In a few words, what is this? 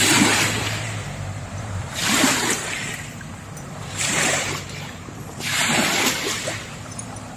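waves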